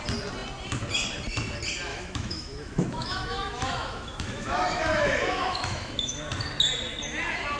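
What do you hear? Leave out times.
A basketball dribbled and bouncing on a hardwood gym floor, with many players' and spectators' voices and shouts echoing in the hall.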